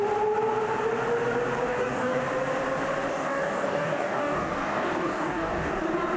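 Sapporo subway Toho Line 9000-series train accelerating away from the platform. The traction motors' whine rises steadily in pitch over the rumble of its rubber tyres.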